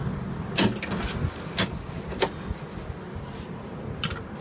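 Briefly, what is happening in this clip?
Irregular metallic clicks and knocks of hand tools, a socket wrench on an extension and pliers, against the sheet-metal inner panel of a 2000 Toyota Tacoma's door as the bolts holding the door handle are worked loose.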